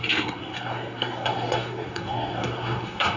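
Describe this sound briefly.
Utensil and plate knocking and scraping as sliced bitter gourd is pushed off a tilted plate onto a bowl of rice: a handful of light, irregular clicks.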